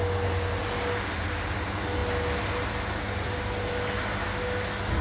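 Steady mechanical hum and hiss with a constant mid-pitched tone, unbroken throughout.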